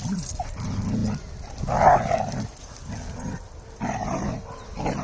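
Several dogs barking and growling as they scuffle, in short calls about once a second; the loudest comes about two seconds in.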